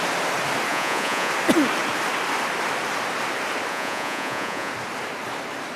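Large congregation applauding, a dense even clatter of many hands that fades away gradually. A brief voice rises over it about two seconds in.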